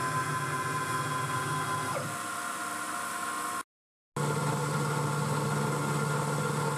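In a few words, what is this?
CNC mill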